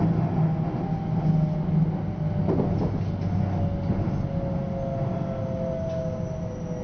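Interior running sound of a JR West 321 series electric train: a steady rumble of wheels on rail, with the traction motors' whine slowly falling in pitch as the train slows. A brief knock comes about three seconds in.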